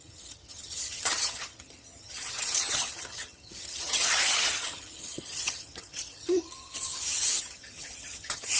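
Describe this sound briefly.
Green banana-plant stalks being cut and peeled against a boti, a curved blade standing upright on its base.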